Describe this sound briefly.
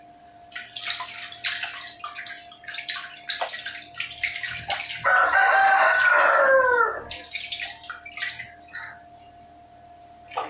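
Water splashing and sloshing in a basin as small brass lamps are rinsed by hand, in short spells with brief pauses.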